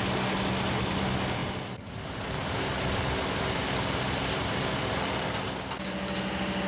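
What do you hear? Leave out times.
Wildfire burning through forest: a dense, steady rush of flames and wind, with a steady low hum underneath in places.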